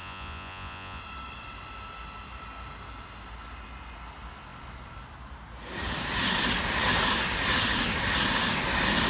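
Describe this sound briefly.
Class 700 electric multiple unit pulling away, its traction motors giving a steady whine.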